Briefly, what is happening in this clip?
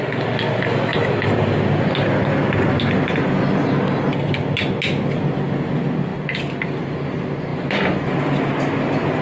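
Scattered light clinks, taps and scrapes of utensils against dishes, irregular.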